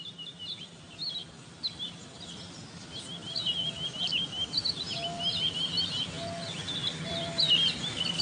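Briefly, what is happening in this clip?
Small birds chirping.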